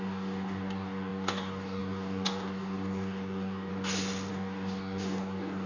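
Wheat grains rustling and clicking in a steel plate as they are sorted by hand: two sharp clicks about one and two seconds in, then a short rustle about three and a half seconds in and another about a second later, over a steady low hum.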